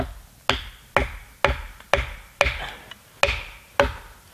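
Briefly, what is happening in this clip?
An axe driving homemade white oak wedges into a long log to split it along a crack, wood striking wood.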